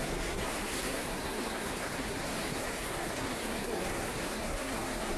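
Shallow river water running over rocks, a steady rushing.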